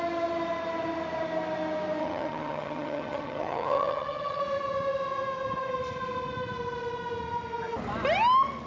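Fire engine siren running code 3: it climbs quickly in pitch, then slowly falls. About three seconds in it climbs again and falls off once more. Near the end a police motorcycle's siren gives two short, sharp rising whoops about a second apart.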